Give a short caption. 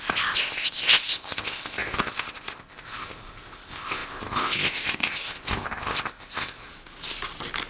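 Glossy paper booklet pages being turned and handled close to the microphone: irregular rustling with louder swishes as the pages flip.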